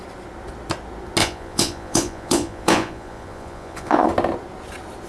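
Claw hammer driving nails into a cedar fence-picket board: a light tap, then five sharp blows about three a second, each with a short ring. Near the end a brief clatter as the hammer is set down on the workbench.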